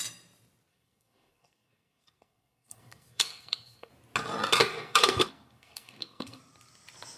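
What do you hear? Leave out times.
Metal clatter and clanks of an aluminium pressure cooker being handled.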